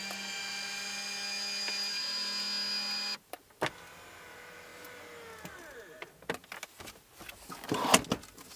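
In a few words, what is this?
electric motor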